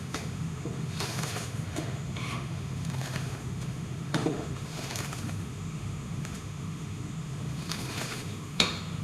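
Metal ladle stirring thick coconut-milk chicken curry in a large wok: soft sloshing and scraping strokes every second or so, with one sharp click about eight and a half seconds in. A low steady hum runs underneath.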